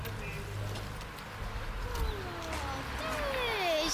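Low, steady rumble of street traffic, with a child's voice making drawn-out calls that fall in pitch over the last two seconds.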